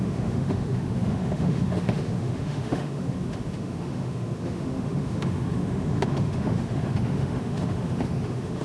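Car engine and tyres rumbling steadily inside the cabin while driving slowly down a rough farm track, with a few faint scattered clicks and knocks.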